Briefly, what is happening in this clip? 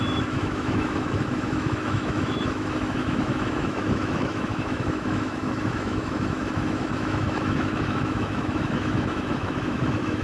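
Motorcycle engine running steadily at road speed, with wind and road noise.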